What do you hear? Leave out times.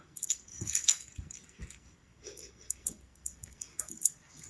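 A dog chewing and mouthing a plush toy: faint scattered clicks and rustles.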